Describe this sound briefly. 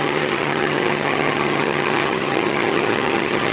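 Passenger train's engine running steadily with a constant hum at the platform.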